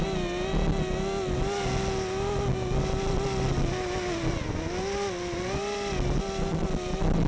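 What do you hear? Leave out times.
A small multicopter's electric motors and propellers whining steadily in flight, the pitch wobbling up and down as the motors hold it against strong wind, with wind rumbling on the onboard camera's microphone.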